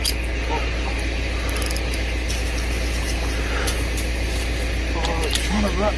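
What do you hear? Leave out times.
Steady low background rumble throughout.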